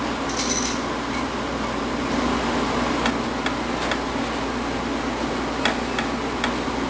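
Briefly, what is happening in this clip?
Steady room noise, a low hiss with a faint hum.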